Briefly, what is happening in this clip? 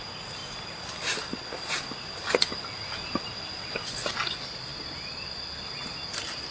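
A steady, high insect drone, with scattered clicks and rustling of leaves and stems as garden vegetables are picked and handled by hand.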